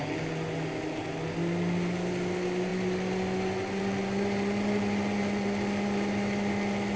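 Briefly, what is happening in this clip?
Countertop blender running, blending raw beet, kale, avocado and frozen cherries with almond milk into a smoothie.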